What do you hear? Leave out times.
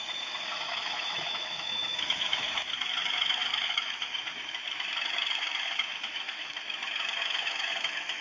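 Model Class 37 diesel locomotive with a DCC sound decoder, playing its engine sound through a small speaker over the rattle of the model's wheels and vans running on the track.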